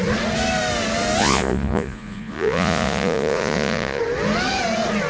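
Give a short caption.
Electric motors and propellers of an iFlight Nazgul Evoque 5-inch freestyle FPV quadcopter whining, their pitch rising and falling with the throttle.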